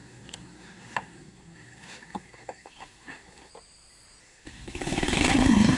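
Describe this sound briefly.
A few faint clicks.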